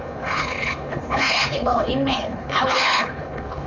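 Pet parrot squawking: two loud, harsh calls about a second and a half apart, among softer chatter.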